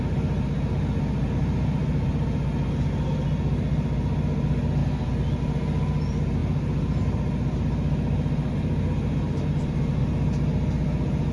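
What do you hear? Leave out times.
Diesel engine of a Class 150 Sprinter diesel multiple unit running steadily under power as the train pulls away from a station, heard from inside the carriage, with wheel and track noise.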